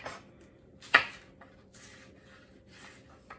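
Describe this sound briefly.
Chef's knife slicing green onions on a wooden cutting board: a string of light, uneven knocks of the blade on the board.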